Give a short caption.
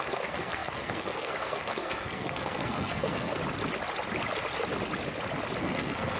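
Steady rushing and lapping of shallow floodwater.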